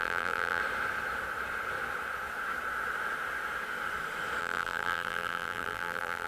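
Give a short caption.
Steady riding noise from an action camera on a moving vehicle.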